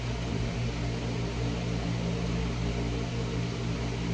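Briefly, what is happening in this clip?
A small motor-driven appliance humming steadily over an even hiss, the kind of sound an electric fan or similar room appliance makes while running.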